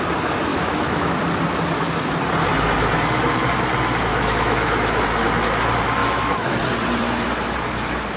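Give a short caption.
Heavy truck engine running steadily.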